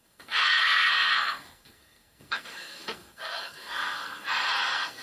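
Hard, hissing breaths and gasps through open mouths, the reaction to a burning mouth just after swallowing spoonfuls of hot sauce: one long loud breath out about half a second in, then three shorter ones.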